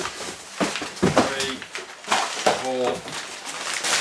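Brown kraft packing paper rustling and crinkling as it is pulled out of a cardboard shipping box, with a few short bits of voice over it.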